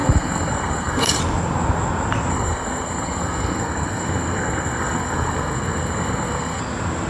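A golf club strikes the ball on a tee shot: one sharp crack about half a second in.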